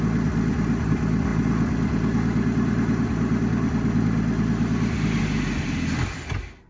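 1954 Dodge dually truck's engine running steadily, then dying away about six seconds in.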